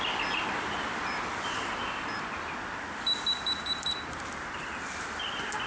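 Outdoor park ambience: a steady background hiss with birds chirping now and then. A quick run of about five high beeping pips comes a little past halfway.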